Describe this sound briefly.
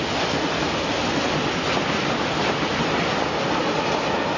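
A ČD Cargo freight train passing over the level crossing: a loud, steady rumble and clatter of wagon wheels on the rails that runs on with little change.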